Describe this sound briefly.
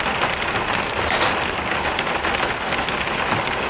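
Steady rain falling, an even hiss of drops.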